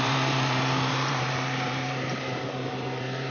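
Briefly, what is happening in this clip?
Farm tractor engine running steadily as the tractor drives across the field with a fertilizer broadcaster mounted behind.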